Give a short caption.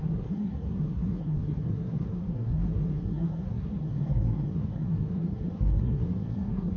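Cabin noise of an Airbus A319 airliner on the ground: a steady low rumble from the engines and airframe, with a few short thumps along the way.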